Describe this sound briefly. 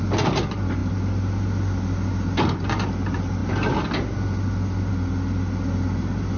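Excavator diesel engine running steadily, with intermittent metallic clanks and knocks from the bucket and material several times.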